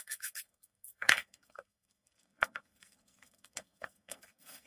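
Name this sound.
scraping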